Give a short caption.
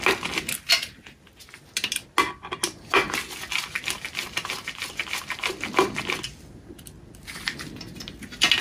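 Phillips screwdriver turning screws out of a steel hard-drive cage: several stretches of faint scraping, broken by sharp clicks and knocks of metal as the cage is handled.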